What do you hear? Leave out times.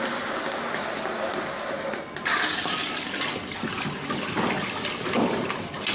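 Wire whisk beating through a thin flour-and-water mixture in a stainless steel pot, the liquid sloshing and swishing with the wires scraping and clicking against the pot, as water is whisked into a toasted flour base.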